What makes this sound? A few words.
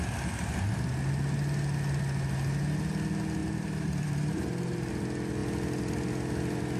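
car engine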